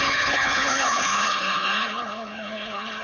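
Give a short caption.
Enforcer Stingray RC hydroplane boat's motor running flat out as it races past.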